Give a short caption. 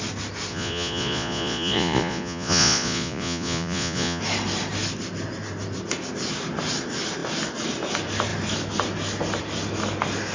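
Purple wax crayon rubbing rapidly back and forth over the paper of a colouring book, shading in a large area with quick, even strokes. A few sharp clicks come through now and then.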